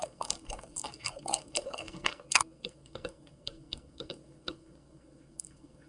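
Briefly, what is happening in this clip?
Close-miked eating of jelly and candy sweets: chewing and crunchy bites.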